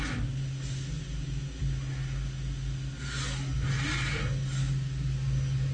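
Haas UMC-750 five-axis CNC mill running between cuts: a steady low machine hum, with two short whirring surges, one at the start and one about three and a half seconds in, as the trunnion table tilts and rotates and the spindle head repositions for a 3+2 indexed operation.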